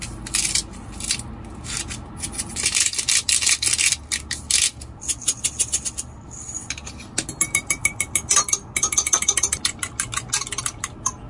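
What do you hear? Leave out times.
A fork beating eggs in an enamel measuring jug.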